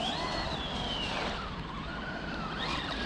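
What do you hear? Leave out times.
Arrma Kraton 4S RC monster truck's brushless motor whining up and down in pitch as the throttle is worked in bursts, with a few sharp knocks scattered through, over a steady low rumble.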